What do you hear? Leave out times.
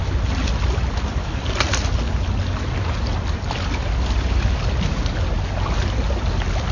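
Waterside night ambience.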